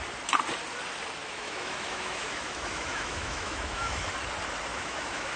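Shallow stream running over a rocky bed: a steady watery rush, with a low rumble swelling in the middle.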